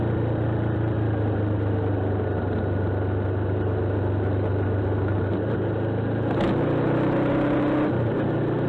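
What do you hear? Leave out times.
Motorcycle engine running steadily under way.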